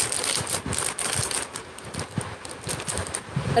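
Irregular light clicks and crinkling of plastic jewellery sachets being handled, busiest in the first two seconds. A woman starts speaking near the end.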